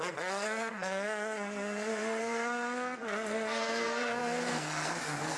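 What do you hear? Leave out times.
Rally cars, among them Peugeot 205s, driven hard through a corner one after another. Their engines rev up in pitch and drop back at each gear change, with sudden cuts from one car to the next.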